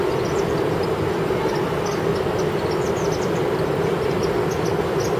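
Steady distant roar of Iguazu Falls, with insects chirping over it in many short, high calls.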